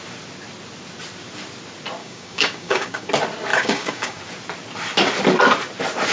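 Small items being handled and packed into a fabric sports bag: quiet room tone at first, then a run of short clicks, knocks and rustles from about two and a half seconds in, growing busier near the end.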